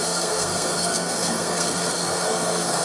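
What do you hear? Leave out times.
High-pressure drain jetter running steadily, its pump driving water through a jetting hose inside a washing-machine drain pipe, with a hiss of spraying water.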